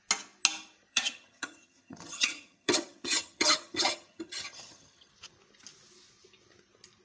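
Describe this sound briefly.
Steel spoon scraping and clinking against a stainless steel pan, scooping crumbly milk kova out into another steel bowl in quick irregular strokes.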